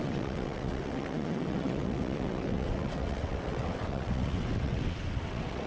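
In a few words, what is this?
wind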